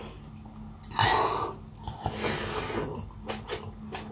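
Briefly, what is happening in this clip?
A person chewing a mouthful of raw beef with sticky rice and spicy papaya salad close to the microphone.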